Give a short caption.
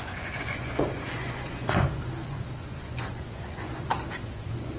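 Hands handling a smartphone and its packaging: scattered light clicks and taps with a short rustle.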